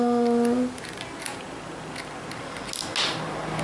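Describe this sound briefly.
Small metal kit parts clicking and ticking as a nut and screw are fitted by hand to a toy car's frame.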